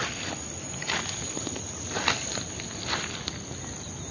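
Steady high-pitched chirring of insects in the grass, with a few soft footsteps on garden soil, about one a second.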